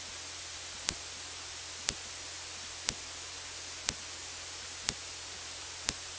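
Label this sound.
clicks and hiss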